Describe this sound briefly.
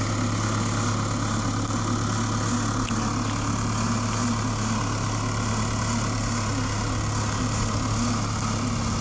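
Tractor engine running steadily under light load.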